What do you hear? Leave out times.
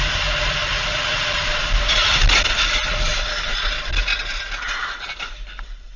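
Vehicle running at speed with steady road and wind noise.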